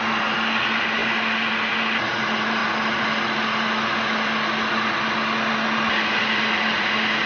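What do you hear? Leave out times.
Handheld heat gun running steadily while it heats a plastic car taillight: a constant rush of blown air over a low motor hum. The tone shifts slightly a few times.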